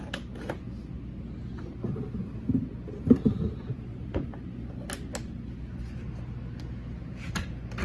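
Wooden cabinet doors and drawers with metal push-button catches being opened and shut: a scattered series of clicks and knocks. A steady low hum runs underneath.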